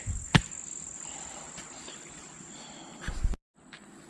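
Steady, high-pitched buzzing of insects such as crickets, with a single sharp knock about half a second in. The sound drops out briefly near the end.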